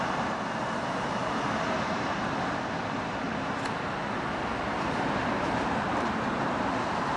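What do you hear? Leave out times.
Bombardier CRJ regional jet's two rear-mounted turbofans running at taxi power: a steady whine over a rushing hiss.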